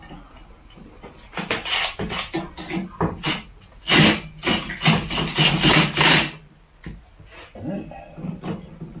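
Kobalt 24-volt brushless cordless impact driver driving a bolt home, run in several short bursts of rapid hammering with its motor whirring underneath, loudest near the end of the run.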